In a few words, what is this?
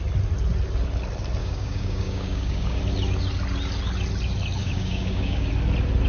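bird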